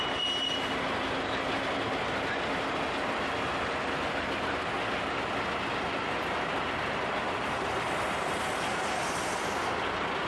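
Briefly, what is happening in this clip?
GAZ-3309 truck's diesel engine idling steadily.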